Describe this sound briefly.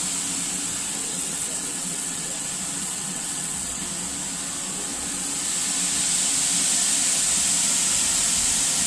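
Steady hiss of steam escaping from a standing GWR 56XX 0-6-2 tank locomotive.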